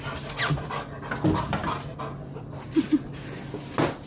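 A dog panting, with a sharp knock about four seconds in.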